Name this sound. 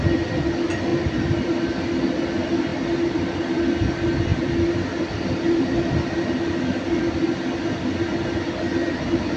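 machinery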